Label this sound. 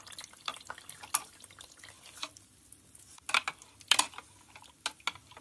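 pour-over coffee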